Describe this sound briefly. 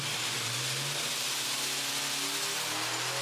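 Carbureted V8 with a belt-driven centrifugal supercharger on an engine dyno, running at low speed.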